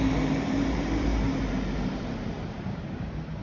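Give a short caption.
Double-decker bus engine running as the bus drives away.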